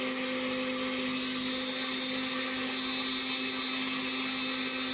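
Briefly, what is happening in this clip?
Electric countertop blender running steadily, blending a liquid mix of aloe vera gel, raw egg, honey and coconut oil.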